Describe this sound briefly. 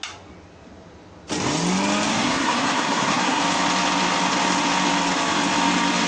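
A few knocks as a steel mixer-grinder jar is lidded and set on its base.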